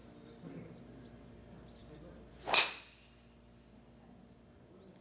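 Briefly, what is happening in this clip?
A golf driver striking a ball off a tee.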